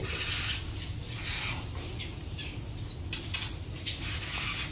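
Aviary birds giving short high chirps and one falling whistle about two and a half seconds in, with bursts of wing flutter and rustling as they move around.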